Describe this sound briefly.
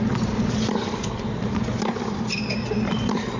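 Tennis rally on a hard court.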